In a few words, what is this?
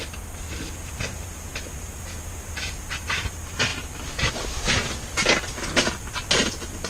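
rustling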